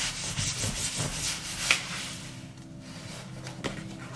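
Hands rubbing and smoothing an adhesive Chalk Couture silkscreen transfer down onto a tray, a dry scraping rub for about three seconds with one sharp tick about two seconds in, then quieter.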